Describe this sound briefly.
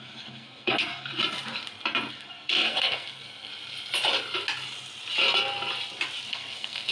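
Green chillies frying in masala in a steel kadhai, sizzling.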